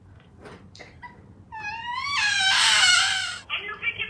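A girl crying: a few faint sniffles, then a long wailing sob that rises in pitch, swells to its loudest about three seconds in and falls away before breaking off.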